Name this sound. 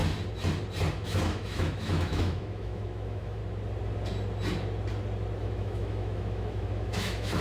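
cordless drill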